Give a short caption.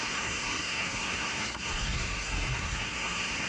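Waterfall falling into its rocky plunge pool: a loud, steady rush of water.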